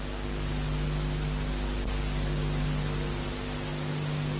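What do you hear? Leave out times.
Steady electrical mains hum over an even hiss.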